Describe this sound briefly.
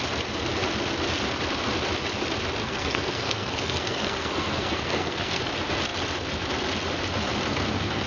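Heavy rain hitting a car's roof and windshield, heard from inside the cabin, with the tyres running through water on the flooded road: a steady, even hiss.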